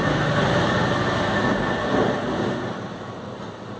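A vehicle passing, heard as a rushing, rumbling noise that swells and then fades away after about three seconds.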